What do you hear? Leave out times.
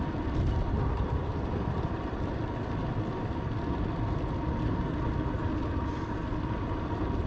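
Wind rushing over the microphone of a camera mounted on a bicycle riding at about 29 km/h, with tyre and road noise.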